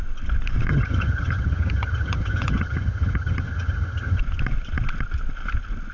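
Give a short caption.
Mountain bike rolling fast down a dirt trail: wind buffeting the microphone in a constant low rumble, with frequent sharp knocks and rattles as the bike hits roots and bumps.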